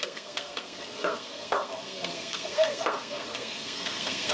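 Metal spatula scraping and clacking on a large flat tawa griddle as chicken pieces, tomatoes and onions fry in oil, with irregular sharp strikes over a steady sizzle. The sizzle grows louder near the end.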